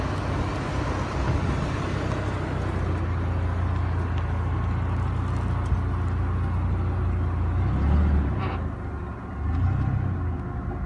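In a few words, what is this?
pickup truck engine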